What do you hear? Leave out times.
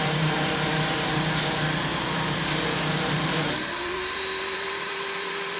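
Electric pressure washer running while spraying a rifle stock.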